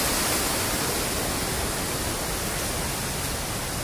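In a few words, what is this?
floodwater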